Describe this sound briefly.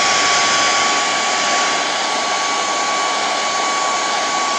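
Hair dryer on its hottest, fastest setting blowing steadily.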